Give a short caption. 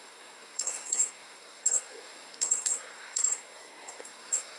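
A cat toy's small bell jingling in a string of short rattles as a cat bats and plays with it.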